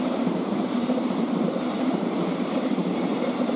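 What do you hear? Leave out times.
Electric-hauled container freight train passing at speed, a long run of wagons rushing and rattling over the rail joints.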